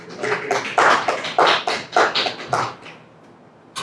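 A person moving up to a wooden pulpit: a quick run of taps and knocks, about four a second for some three seconds, then a single sharp click near the end.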